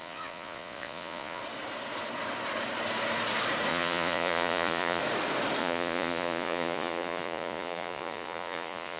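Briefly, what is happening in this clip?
Indian Railways WDM-class diesel locomotive passing close by at slow speed.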